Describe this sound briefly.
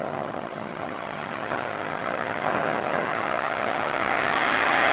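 Distant fireworks display: a couple of faint sharp bangs early on, over crickets chirping steadily in a fast pulse.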